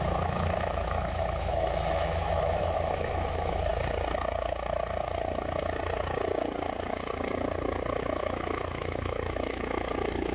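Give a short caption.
Helicopter lifting off and climbing away overhead, its rotor and turbine running loud and steady.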